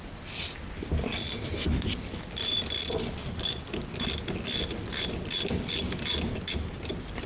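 Hand socket ratchet clicking in short repeated bursts, about two or three a second, as the 12-point bolt joining the steering shaft to the steering gear is turned out.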